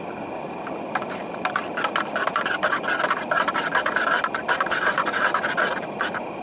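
A blue utensil stirring and scraping inside a metal pot, a quick run of scratchy clicks lasting about five seconds. The pot sits over a lit butane canister stove whose burner gives a steady hiss underneath.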